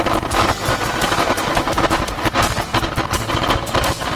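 Motorcycle engine running steadily at low road speed, with a quick, even pulsing.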